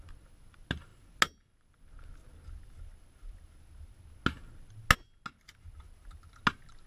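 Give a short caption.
Double-barrelled shotgun firing at driven grouse.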